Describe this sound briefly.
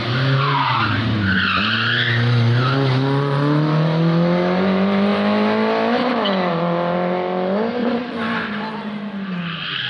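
Slalom race car's engine revving hard through the cones, its revs rising and falling again and again with the throttle.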